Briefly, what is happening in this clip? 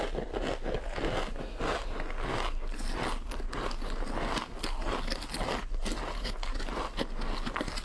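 Frozen ice chunks coated in powdered milk being bitten and chewed close to the microphone: continuous, irregular crisp crunching and cracking as the ice breaks between the teeth.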